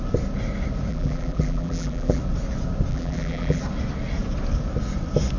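Dry-erase marker writing on a whiteboard: a run of short scratchy strokes, with a few light clicks as the tip meets the board.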